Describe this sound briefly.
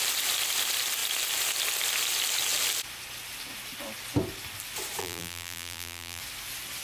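Raw chicken pieces sizzling loudly in hot oil on a large black pan lid used as a griddle.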